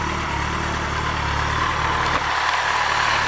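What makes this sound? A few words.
motorcycle engine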